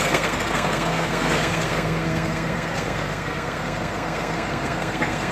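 Rear-loading garbage truck running steadily as its hydraulic bin lifter tips a wheelie bin: a constant engine and machinery hum.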